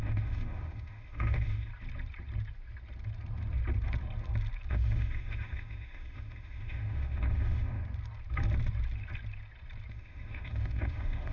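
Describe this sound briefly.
A single scull being rowed.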